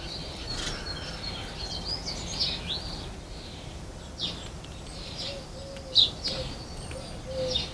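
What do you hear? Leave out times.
Songbirds chirping and trilling throughout in an early-morning dawn chorus.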